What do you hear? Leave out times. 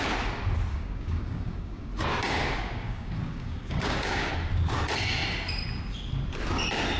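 A squash rally.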